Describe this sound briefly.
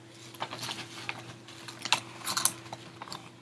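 Irregular light clicks and crinkles of plastic blind-bag toy packaging and small plastic toy pieces being handled and opened.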